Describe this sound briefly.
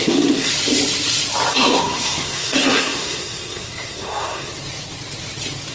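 Metal spatula scraping and clanking against a wok as noodles are stir-fried.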